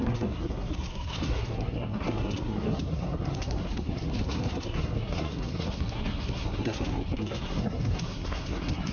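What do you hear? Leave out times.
Downhill mountain bike descending a rough trail at speed: a continuous clatter of tyres over dirt and rocks with the chain and frame rattling over the bumps.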